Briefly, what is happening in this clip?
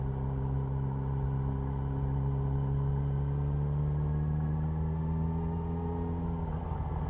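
Yamaha motorcycle engine riding at low town speed.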